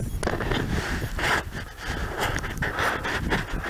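Close handling noise from a body-worn camera: clothing and fabric rustling and scuffing against it, with one sharp click about half a second in.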